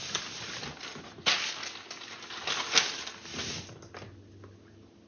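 Rustling and brushing of hands and clothing while signing in sign language, with two sharp slaps about a second and a half and three seconds in; quieter after about four seconds.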